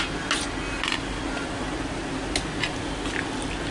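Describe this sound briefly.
Metal spoon stirring chicken pieces through a thick masala marinade in a bowl, with about five sharp clinks of the spoon against the bowl.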